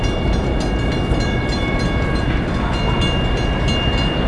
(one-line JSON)
{"title": "West Medford, Medford, MA, USA - outbound Lowell commuter rail arrives", "date": "2012-05-17 15:11:00", "description": "The 4:11pm outbound Lowell commuter rail arriving.\nSorry for the slight burst of wind right as the train arrives. I used the H4next to record this and the windscreen that came with it wasn't very good.", "latitude": "42.42", "longitude": "-71.13", "altitude": "12", "timezone": "America/New_York"}